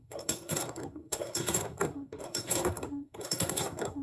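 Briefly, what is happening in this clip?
Adjustable wrenches clicking and scraping on a brass faucet cartridge and its nut as the cartridge is threaded back into the handle valve and tightened. The metallic clicks come quickly and irregularly, with a short pause early on.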